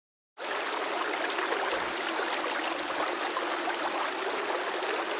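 Steady noise of rough surf washing onto a sandy beach, cutting in suddenly about half a second in after silence.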